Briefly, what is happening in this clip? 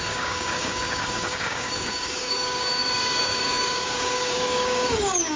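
Euroclean vacuum cleaner's suction motor running with a steady high whine.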